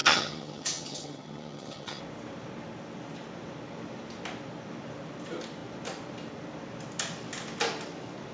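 Scattered sharp clicks and light knocks, about eight over several seconds, as a road bike's rear drivetrain is handled in a repair stand, over a steady low hum.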